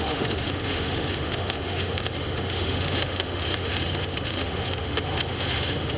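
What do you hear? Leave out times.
Stick-welding arc burning an aluminium electrode on aluminium plate: a steady crackling sputter over a low hum.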